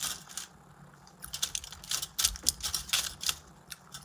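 Crunchy chewing of a Popeyes fried chicken sandwich close to the microphone: a short run of crisp clicks and crunches at the start, then a longer run in the middle.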